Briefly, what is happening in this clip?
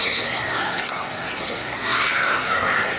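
Several birds calling and chirping at once, with short gliding whistled notes over a steady outdoor hum.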